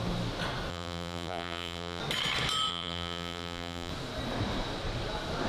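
Weight plates on a loaded T-bar row barbell clanking: softer knocks, then one loud metallic clank about two seconds in that rings briefly, over a steady low hum.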